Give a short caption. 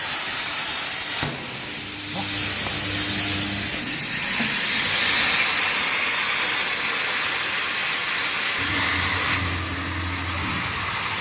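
CNC plasma cutter's torch cutting steel plate: a loud, steady hiss of the plasma arc and its air jet.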